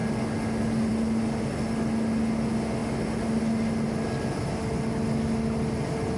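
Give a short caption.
Oilseed press plant machinery running steadily.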